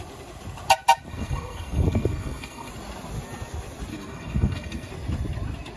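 A miniature railway locomotive sounds two short toots in quick succession about half a second in, then the train rumbles along the track.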